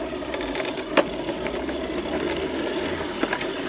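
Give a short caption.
Electric model railcar with a gearhead motor and bevel-gear drive running on garden-railway track, its motor and gears whining steadily and growing louder as it comes closer.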